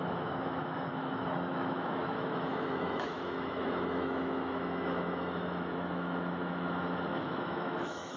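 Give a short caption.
Metro train standing at an underground platform, its onboard equipment giving a steady hum with a few level tones that come and go, over the noise of the station.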